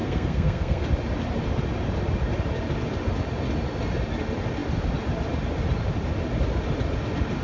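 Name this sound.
train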